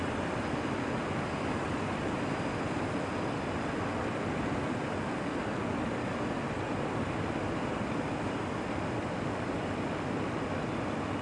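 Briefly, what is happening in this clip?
Steady distant roar of city traffic with airport background noise, an even rumble with no distinct events.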